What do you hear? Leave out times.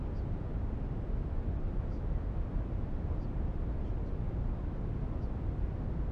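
Steady deep rumbling noise with no rhythm or swells, serving as the masking bed of a subliminal recording.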